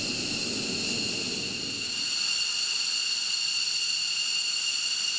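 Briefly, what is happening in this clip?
McDonnell Douglas F-15 Eagle taxiing, its twin jet engines at low taxi power giving a steady high turbine whine.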